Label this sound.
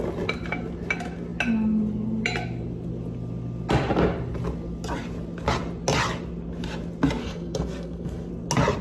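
spatula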